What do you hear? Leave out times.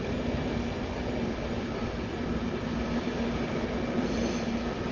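ÖBB class 4020 electric multiple unit running past on the near track, its wheels clattering over the rail.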